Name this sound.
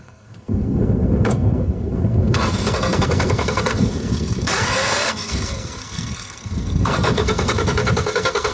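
car engine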